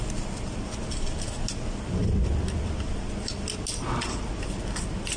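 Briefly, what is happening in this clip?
Scattered sharp plastic clicks and knocks as the phone holder is fitted onto a K20 selfie stick.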